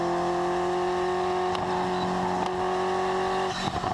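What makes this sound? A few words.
car engine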